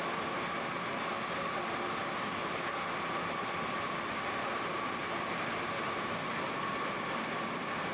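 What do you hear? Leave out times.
Fruit-processing plant machinery running: a loud, steady mechanical din with a constant high whine.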